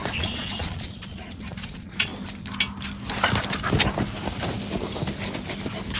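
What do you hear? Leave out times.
Dogs romping and wrestling on grass, with scattered short scuffling noises from their play over a steady, high-pitched insect drone of crickets. A steady low hum runs underneath.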